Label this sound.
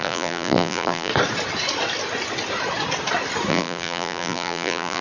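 taps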